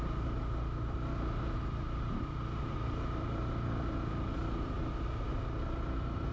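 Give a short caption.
Motorcycle engine running steadily as the bike climbs a mountain road.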